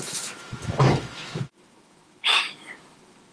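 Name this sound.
handling noise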